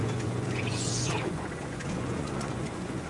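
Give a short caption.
Vehicle engine and road noise heard from inside the cabin.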